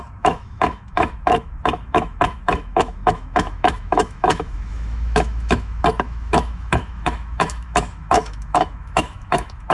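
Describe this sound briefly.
Husqvarna hatchet chopping a hickory axe-handle blank.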